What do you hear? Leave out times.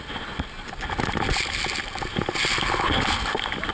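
Rustling and scraping of a fallen skier's clothing and snow against the body-worn camera as the skier shifts about on the ground, with a few sharp knocks on the camera housing.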